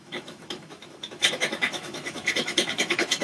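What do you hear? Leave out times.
A pointed tool scratching fine lines into acrylic paint on a birch wood panel.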